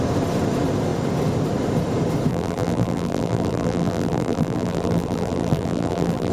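Steady noise of an aircraft's engines and rolling wheels, heard inside the flight deck as it moves along the runway.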